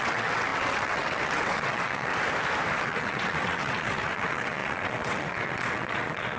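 Audience applauding, a dense patter of many hands clapping that eases off slightly near the end.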